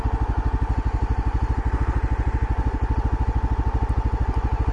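Motorcycle engine running steadily at low revs, an even pulsing beat of about fourteen pulses a second.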